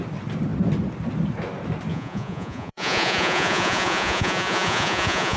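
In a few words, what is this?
rain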